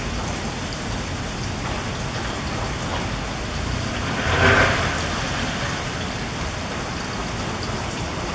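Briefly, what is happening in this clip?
Steady rain falling, a dense even hiss of drops.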